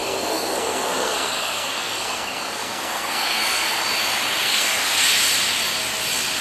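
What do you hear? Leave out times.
De Havilland Canada Dash 8-400 turboprop taxiing, its two Pratt & Whitney PW150A engines running with a steady propeller hum and a thin high whine.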